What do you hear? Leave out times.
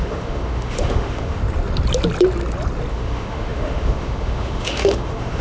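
Liquid pool chemical poured from a plastic gallon jug, trickling and splashing into the pool water over a steady low rumble.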